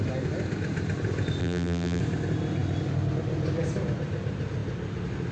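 A steady low hum with faint, indistinct voices in the background.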